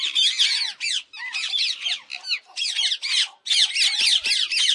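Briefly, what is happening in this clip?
A flock of Indian ringneck parakeets squawking and chattering nonstop, many shrill calls overlapping.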